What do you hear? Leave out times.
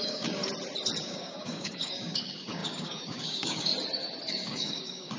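Basketball shoes squeaking on a gym floor during play: short high squeaks that come and go throughout, with scattered sharp knocks of a basketball bouncing.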